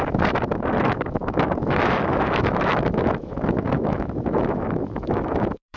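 Wind buffeting the microphone of a camera riding on a moving bicycle, a loud, rough, uneven rush that cuts off abruptly just before the end.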